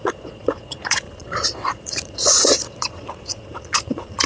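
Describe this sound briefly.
A person chewing and biting pan-fried pork large intestine close to a lapel microphone: a steady run of short wet clicks and smacks, with a handful of louder bites scattered through.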